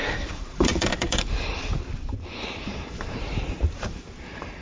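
Handling noise from someone moving about a bass boat: a quick cluster of sharp knocks about a second in, then softer scattered knocks and rustling over a low rumble.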